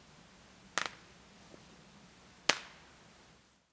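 Two sharp slaps about a second and a half apart, the second louder and crisper than the first.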